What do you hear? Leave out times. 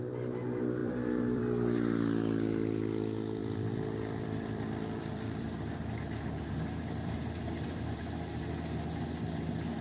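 A Kubota rice combine harvester's diesel engine running steadily while it cuts rice.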